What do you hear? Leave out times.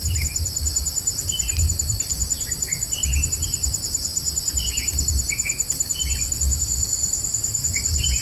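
Steady, shrill insect chorus with a continuous high whine.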